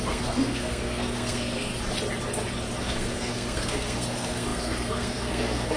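Steady low hum and hiss of background noise, with a few faint ticks.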